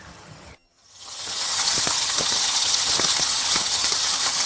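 Rib-eye steak sizzling on the hot grate of a charcoal grill: a steady hiss that fades in about a second in, dotted with sharp crackles and pops of spitting fat.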